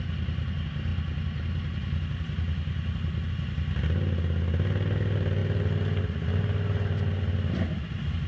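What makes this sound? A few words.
ATV engine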